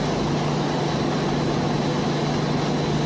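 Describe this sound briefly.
Snack pellet production line machinery running: a steady mechanical din with a constant low hum and a thin high whine over it.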